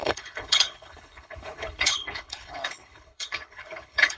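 Homemade scrap-metal crane clanking and rattling as it is rolled along on its wheels: irregular metal clicks and knocks with a few short squeaks.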